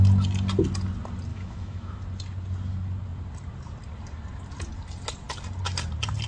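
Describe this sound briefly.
A coyote chewing and crunching a raw chicken leg, with many short wet clicks of its teeth. Under the chewing runs a low steady growl-like drone.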